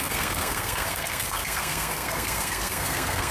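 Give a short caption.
Water trickling steadily down a small homemade tiered waterfall into a garden pond.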